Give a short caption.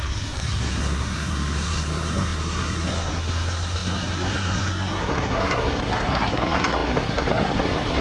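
Triumph Speed Triple 1050's inline-three engine running under a rider on the move.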